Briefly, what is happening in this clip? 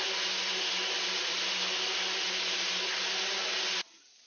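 Compact personal blender running steadily, blending chocolate pancake batter, with a constant motor hum and whine.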